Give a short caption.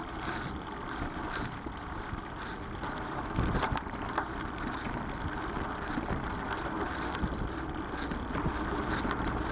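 Mountain bike riding along a leaf-covered dirt singletrack: a steady rush of wind over the camera's microphone and tyre roll.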